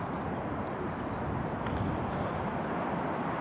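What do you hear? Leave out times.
Steady outdoor background noise, a constant hiss, with a few faint high bird chirps now and then.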